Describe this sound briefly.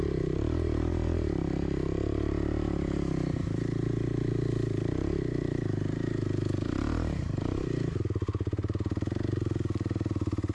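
Enduro motorcycle engine running while riding, its pitch rising and falling a little with the throttle, with a few short knocks.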